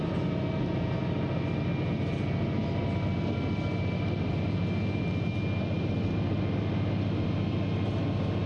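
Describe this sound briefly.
KiHa 120 diesel railcar's Komatsu diesel engine pulling hard under acceleration. Its low note holds steady while several whines climb slowly and evenly in pitch as the railcar gathers speed.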